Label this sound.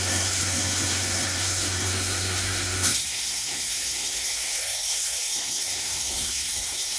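spray gun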